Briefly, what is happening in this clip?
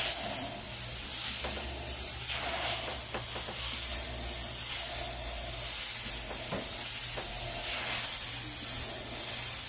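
Airbrush spraying paint in many short hissing bursts as the trigger is worked in quick strokes.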